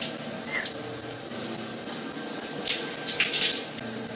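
Shower running: a steady hiss of water spray in a tiled shower stall, swelling briefly a few times as the spray splashes.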